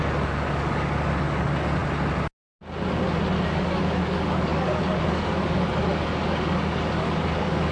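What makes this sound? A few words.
fire truck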